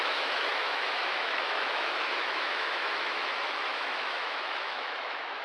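Water rushing steadily down the wooden flume beside a mill waterwheel and splashing out at its foot, gradually fading over the last couple of seconds.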